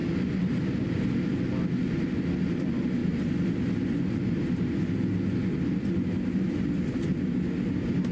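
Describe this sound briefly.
Steady cabin noise inside a Boeing 787-8 taxiing after landing: a low, even hum from the engines at taxi power, with a fainter hiss above it.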